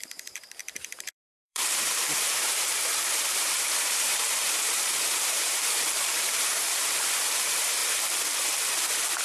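Shallow stream water rushing steadily past a concrete ledge, a loud even wash that starts after a brief silence about one and a half seconds in. Before it, footsteps and light rustling on a wooded trail.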